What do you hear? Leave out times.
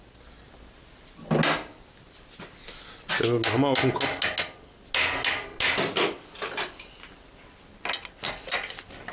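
Metal tools clinking and knocking on the steel cotter pin and nut of a vintage Göricke bicycle's cottered crank as the rusty cotter is worked loose and removed.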